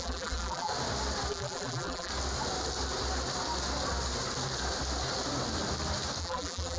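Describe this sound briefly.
Heavy rain falling steadily on a street.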